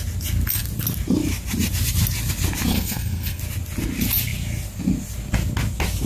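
Ginger cat purring faintly, a low pulsing rumble, under rustling and a few sharp clicks from a hand stroking its fur.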